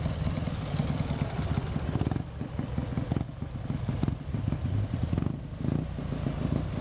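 Engines of military parade vehicles driving slowly past one after another: an old motorcycle with a sidecar, then a quad bike, then a military off-road vehicle. The engines make a steady rumble with rapid pulsing.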